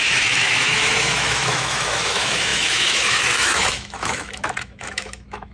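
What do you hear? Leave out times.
Model train running along the track with a steady whirring hiss.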